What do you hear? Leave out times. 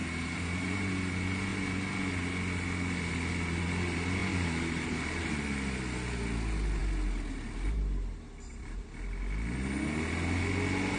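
Mitsubishi light-duty diesel dump truck's engine revved hard and held at high revs, straining under a heavy load to pull through deep mud.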